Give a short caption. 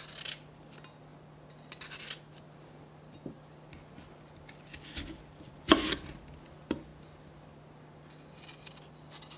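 A kitchen knife cutting through crisp raw apples, with sharp crunches and knocks on a wooden cutting board.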